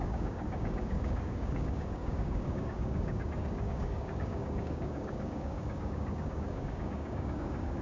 Distant whistle, power station hum, puffing steam train, Ness Cottage, Dungeness Rd, Dungeness, Romney Marsh, UK - Distant whistle, power station hum, puffing steam train
Archetypical Dungeness atmosphere. The quiet but ever present drone of the nuclear power station temporarily broken by a passing Romney, Hythe and Dymchurch Railway miniature steam engine pulling its rattling train of carriages.
South East England, England, United Kingdom, 24 July 2021